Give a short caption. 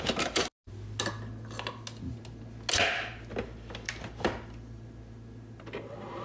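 Nespresso Vertuo capsule machine being loaded: clicks and knocks as a glass mug is set on the drip tray.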